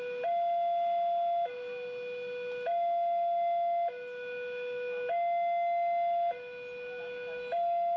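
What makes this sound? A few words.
crossing alarm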